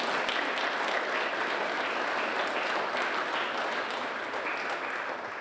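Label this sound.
applause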